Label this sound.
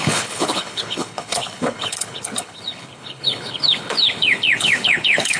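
bird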